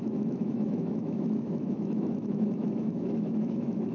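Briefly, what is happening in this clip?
Jet airliner cabin noise on approach: a steady, unchanging low drone of engines and rushing air.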